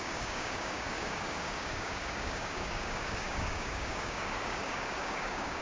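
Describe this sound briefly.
Steady rush of strong wind over choppy, white-capped Lake Huron surf.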